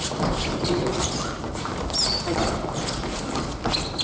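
Sports shoes shuffling and thudding on a wooden gym floor during a rally, with brief high shoe squeaks about two seconds in and a sharp knock near the end.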